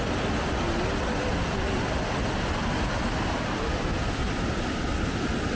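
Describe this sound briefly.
Waterfall rushing.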